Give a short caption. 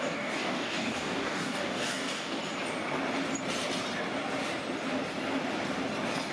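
Intermodal freight train of pocket wagons loaded with lorry trailers rolling steadily past, a continuous rumble of wheels on rail with occasional clicks.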